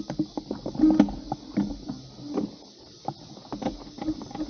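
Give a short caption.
Irregular thumps, knocks and scrapes of a Beta 250RR dirt bike being manhandled over rough, muddy ground with its engine not running, with the rider's footsteps in the mix. A steady high insect buzz runs behind.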